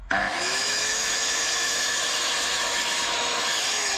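Scheppach plunge-cut circular saw on its guide rail starting up and cutting through a block of exotic hardwood, a steady motor whine under the noise of the blade in the wood. The motor's pitch rises as it spins up just after the start and drops near the end.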